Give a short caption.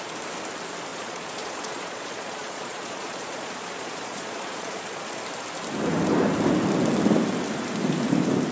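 Steady heavy rain.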